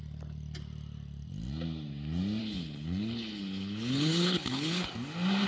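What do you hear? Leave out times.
2020 Can-Am Maverick X3's turbocharged three-cylinder engine heard through an Assassins full exhaust with quiet core.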